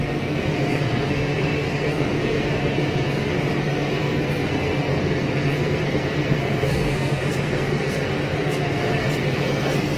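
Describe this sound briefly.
Tug boat's diesel engine running steadily under towing load, a low even drone, over the wash of churned water along the hull.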